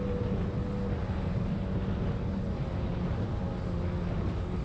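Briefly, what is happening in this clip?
Racing speedboat's engine running hard, heard from on board, with wind buffeting the microphone.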